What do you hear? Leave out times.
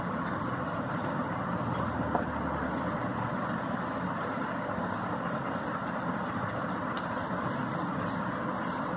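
Steady mechanical drone that stays even throughout.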